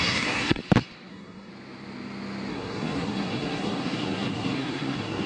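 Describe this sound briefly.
Underground down-the-hole drill rig running and drilling into rock, a loud steady machine noise.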